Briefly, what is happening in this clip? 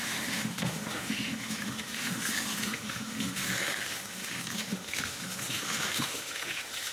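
Kitchen tap running into a bowl in a stainless-steel sink, with irregular splashing as hands rub and rinse raw chicken pieces in the water and tip it out into the sink.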